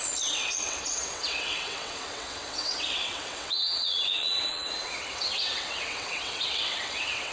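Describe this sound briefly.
Birds singing.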